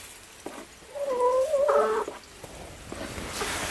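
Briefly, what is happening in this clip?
Brown laying hen clucking close to the microphone.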